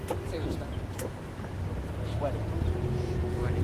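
Catamaran's diesel engine running at low revs while the boat is manoeuvred into a berth: a steady low hum with a steady tone in it, growing a little louder about two and a half seconds in.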